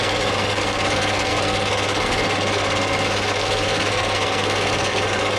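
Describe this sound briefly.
Film projector running steadily: an even mechanical whir with a constant hum and a steady whine that never changes.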